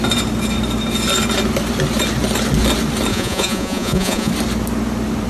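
A utensil stirring powdery bath bomb mix in a glass bowl, scraping and lightly clinking against the glass, with a couple of soft knocks around the middle.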